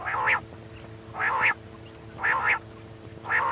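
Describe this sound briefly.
Quail (batair) calling.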